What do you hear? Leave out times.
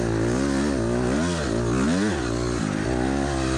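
2006 Honda CRF250R dirt bike's single-cylinder four-stroke engine, heard up close from on board, revving up and down over and over as the rider works the throttle and gears around a motocross track.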